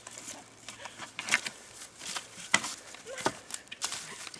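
Skis and ski poles clattering over a forest floor: irregular knocks and clicks with rustling as the skis are shuffled along and the poles planted.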